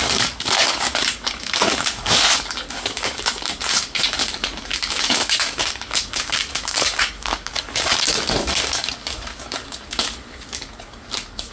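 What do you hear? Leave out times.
Clear plastic shrink wrap crinkling and rustling in irregular bursts as it is handled and peeled off a card portfolio, with a few sharper snaps.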